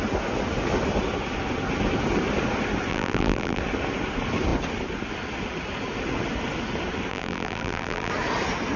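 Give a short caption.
Steady low rumble of wind buffeting the microphone and tyres rolling on asphalt as an e-bike rides along at a steady speed.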